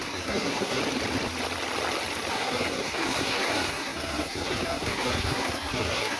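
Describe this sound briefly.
Heavy rain and strong wind in a storm, a loud, steady rushing noise with wind buffeting the microphone.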